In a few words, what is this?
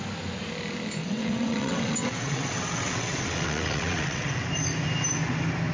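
road traffic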